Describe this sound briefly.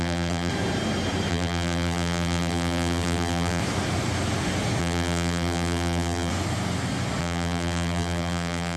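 Korail electric locomotive hauling a passenger train slowly past a platform: a loud, steady machine hum with a strong low drone and several steady whining tones above it.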